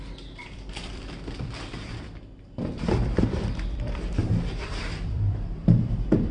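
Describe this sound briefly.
Cardboard boxes being handled and lifted out of a larger carton: rustling and scraping with several sharp knocks, over a low steady hum.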